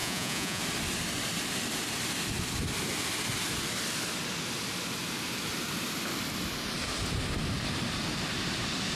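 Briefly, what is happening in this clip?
Heavy downpour: dense rain falling in a steady, loud hiss, with gusts of wind buffeting the microphone.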